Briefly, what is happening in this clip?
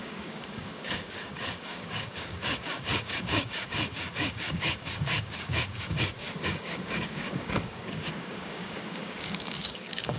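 Hand saw cutting through dead wood with quick, even back-and-forth strokes, in three spells broken by short pauses.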